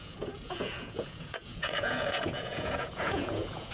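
Knocking and scraping of a landing net and gear against the side of a small fishing boat as a hooked salmon is netted. A single sharp knock comes about one and a half seconds in, then a clattering stretch with several knocks.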